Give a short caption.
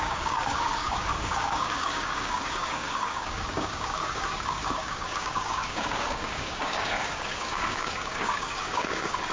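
Water trickling and splashing as it runs off a corrugated galvanized steel roof into a makeshift flashing gutter and pours down into PVC pipe.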